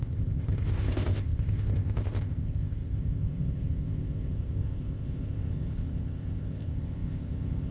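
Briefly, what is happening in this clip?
Scania Irizar Intercentury 12.32 coach driving, heard from inside the passenger cabin: a loud, steady low rumble of diesel engine and road, its pitch shifting slightly now and then. A few short sharp noises sound along the way.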